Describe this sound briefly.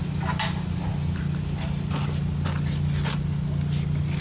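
Soft, scattered dabs and taps of wet Ultracal 30 gypsum being spread onto a mold as its thin first beauty coat, over a steady low hum.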